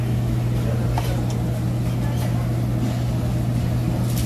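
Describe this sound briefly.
Steady low hum of commercial kitchen equipment, with light scrapes and rustles as a spatula spreads sauce on toasted buns and the buns are set on a plate.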